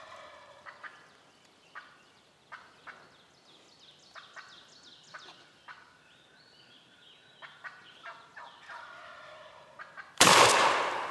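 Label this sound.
turkey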